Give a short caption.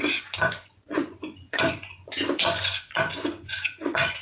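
Eating up close: steady chewing, and a metal fork and spoon clinking and scraping on ceramic plates.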